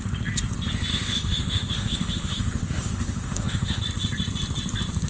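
Low, irregular rumble of wind buffeting the microphone in an open field, with a faint high-pitched chirping in quick pulsed runs twice.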